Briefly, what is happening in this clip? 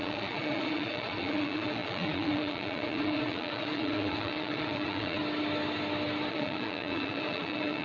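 Multi-spindle gun-drilling machine boring gun barrels.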